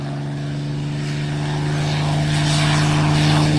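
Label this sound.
propeller aircraft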